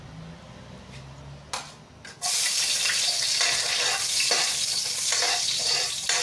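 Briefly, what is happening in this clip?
Sliced onion, garlic and ginger frying in hot oil in a pan.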